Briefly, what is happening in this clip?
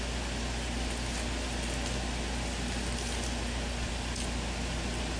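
Steady low mechanical hum of room background noise, with a few faint clicks and light rustles of plastic cutlery and paper food wrappers as a meal is eaten.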